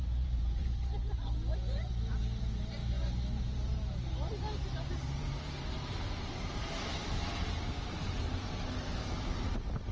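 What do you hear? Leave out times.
Vehicle engine and road noise heard from inside the cabin while driving: a steady low drone whose pitch steps up and down several times as the engine speed changes. Faint voices can be heard under it.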